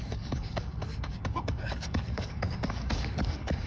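Running footsteps on infield dirt, quick even steps about four to five a second, getting louder from about halfway through.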